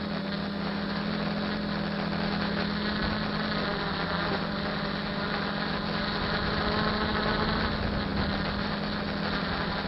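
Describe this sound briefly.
Quadcopter's four 2212 1000KV brushless motors and propellers running steadily in flight, a constant hum with fainter higher tones that drift slightly in pitch, heard through the onboard camera's microphone.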